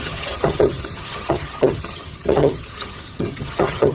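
Burbot chunks sizzling in butter in a metal pot on a gas camping stove, with metal tongs clicking and scraping against the pot again and again as the fish is stirred.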